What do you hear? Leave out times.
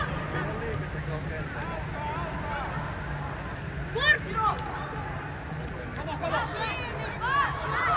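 Youth football players and coaches shouting calls now and then, echoing under a steady low hum, which is likely the air dome's inflation blowers.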